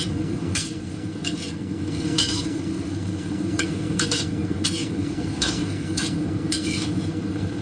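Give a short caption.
Metal spatula scraping and clanking against a stainless steel wok as stir-fried lettuce is stirred and scooped out onto a plate, over a steady low rumble.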